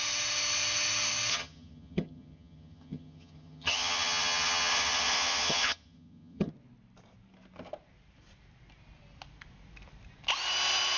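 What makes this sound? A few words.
cordless drill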